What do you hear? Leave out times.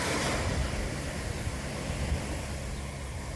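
Small sea waves breaking on a sandy beach and washing up the shore, the surf swelling and falling away in several separate surges.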